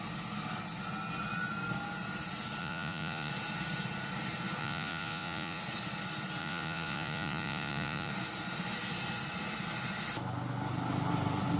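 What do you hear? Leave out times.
Air ambulance helicopter on the ground with its engines running and rotors turning: a steady high turbine whine over a fast, even rotor beat.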